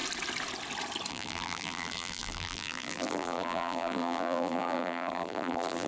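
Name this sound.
pouring liquid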